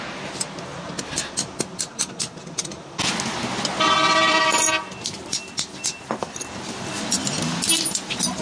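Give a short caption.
Hand hammer striking hot steel on an anvil in quick runs of ringing blows, forging a sickle blade.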